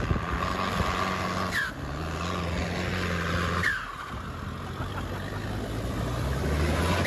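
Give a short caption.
Off-road 4x4 engines revving as the trucks drive through deep, fast river water, with the engine pitch stepping up and down and water spraying and splashing.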